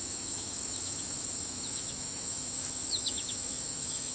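Marsh insects trilling in one steady, unbroken high-pitched note, with a bird giving a quick run of four or five high chirps about three seconds in.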